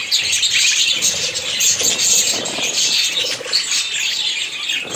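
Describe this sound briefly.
A group of budgerigars chattering and chirping continuously, many short calls overlapping.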